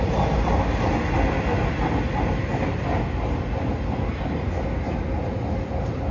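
Bombardier 5000-Series rapid-transit train pulling away along elevated track, its wheels clattering over the rails in a repeating rhythm, gradually fading as it moves off.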